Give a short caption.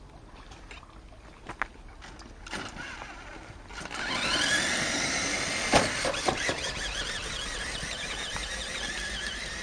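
Radio-controlled toy Hummer H2's electric motor and gears whining, the pitch rising and falling as it speeds up and slows.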